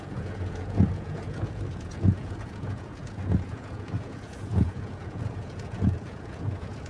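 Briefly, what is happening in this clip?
Heavy rain falling steadily.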